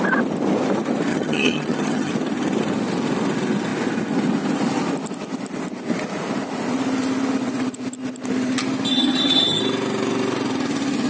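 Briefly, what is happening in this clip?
Small vehicle engine running steadily while moving along a road, with road rumble.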